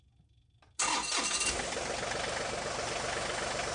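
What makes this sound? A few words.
tractor engine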